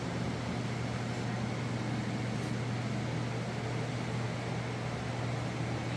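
Electric fans running: an even whir over a low, constant hum.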